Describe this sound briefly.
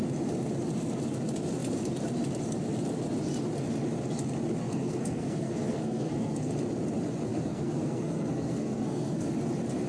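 Steady cabin drone of an Airbus A330-200 airliner in flight, engine and airflow noise heard from inside the cabin as an even, low rumble that doesn't change in level.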